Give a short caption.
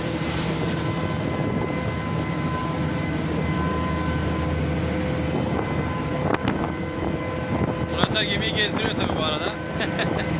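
Steady drone of a small Ro-Ro vessel's twin 540 hp Yuchai diesel engines running under way, with water rushing along the hull and wind on the microphone.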